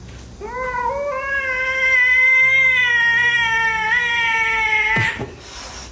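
Cat giving a long, drawn-out warning yowl, held steady for about four and a half seconds, during a face-off with another cat. It ends in a sudden hiss near the end.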